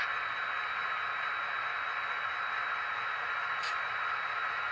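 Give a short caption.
HO-scale model diesel locomotives running along the track.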